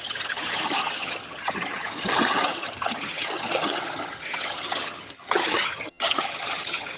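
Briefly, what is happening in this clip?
Water splashing and sloshing, uneven and continuous, as men wade and thrash through a shallow pond hauling a fishing net.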